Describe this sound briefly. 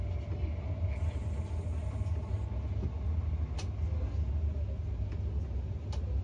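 Cabin noise of an MTR Tung Chung line Hyundai Rotem K-Train electric multiple unit pulling into a station: a steady low rumble from wheels and running gear.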